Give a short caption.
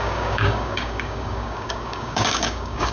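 Scattered small metallic clicks and rattles of screwdriver bits being handled and tried on a screw head, four or so separate clatters.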